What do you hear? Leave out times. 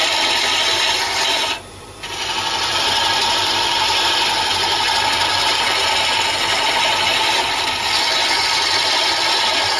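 Wood lathe spinning a wooden spindle while a hand-held turning tool cuts it, a steady scraping hiss of shavings coming off over the lathe's low motor hum.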